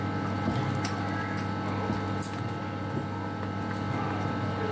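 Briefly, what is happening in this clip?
Eating by hand: a few sharp clicks and smacks as fried fish is picked apart with the fingers and chewed, over a steady background hum.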